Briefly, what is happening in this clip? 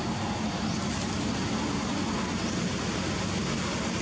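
Steady low motor rumble, like distant road traffic, under a background hiss.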